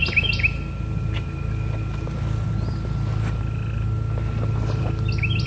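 A bird singing a short run of quick repeated chirps, about four a second, near the start and again near the end.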